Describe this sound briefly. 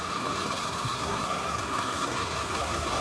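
Ride-on miniature steam locomotive running along its track, getting gradually louder as it comes closer.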